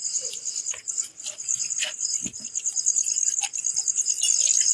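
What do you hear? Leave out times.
Crickets chirping in a steady, high, pulsing trill.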